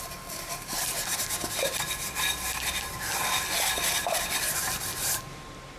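A metal scrubber scouring a small stainless steel cup, a rasping scrub with a few light clicks of metal, cleaning off greasy oil residue. The scrubbing stops about five seconds in.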